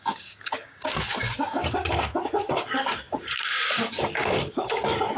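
Chickens give a few short clucks near the start. Then comes irregular rustling and handling of woven plastic sacking and cloth, with a few light knocks.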